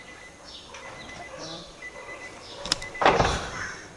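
Short, high, falling chirp-like squeaks repeating about once or twice a second. About three seconds in comes a sharp click, then a brief loud rustle as the cardboard box is handled.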